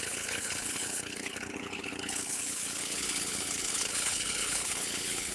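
Small petrol engine of an abrasive-disc rail cutting saw running steadily as the disc cuts through a steel rail, making the gap for a Thermit weld.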